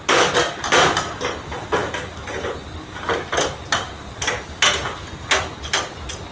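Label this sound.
ladder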